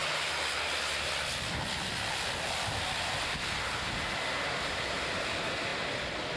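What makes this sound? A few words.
airplane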